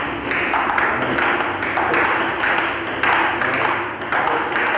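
Table tennis rally: the ball clicking off the paddles and bouncing on the table in a steady back-and-forth, about two hits a second.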